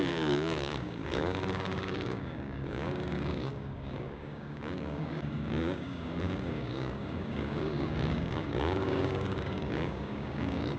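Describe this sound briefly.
Several motocross bikes racing on the track, engines revving up and down as they accelerate and shift gears, overlapping one another.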